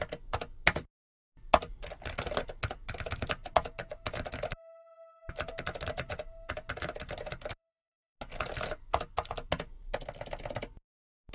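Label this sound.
keyboard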